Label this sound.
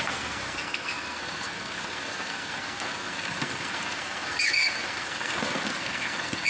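4x4 engine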